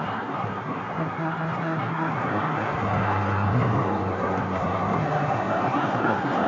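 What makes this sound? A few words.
ambulance siren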